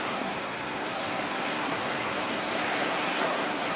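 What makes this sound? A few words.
sea water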